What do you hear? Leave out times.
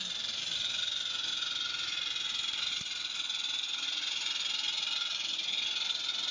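Steady, high-pitched hiss of small 16mm-scale live steam locomotives working along a garden railway.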